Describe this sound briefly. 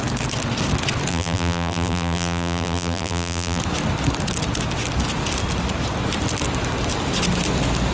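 Fabric rustling and crackling against a phone's microphone, with many irregular small clicks, over a low steady background rumble.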